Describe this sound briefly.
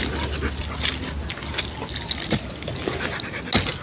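A hand trowel digs and scrapes through gravelly soil.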